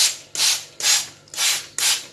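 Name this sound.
spray bottle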